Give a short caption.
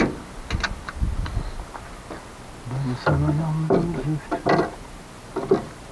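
Scattered light clicks and knocks of fishing tackle and gear being handled at an open vehicle door.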